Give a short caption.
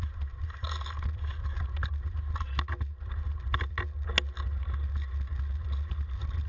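Wind and road rumble on a bike-mounted camera's microphone as a mountain bike rolls down a gravel track.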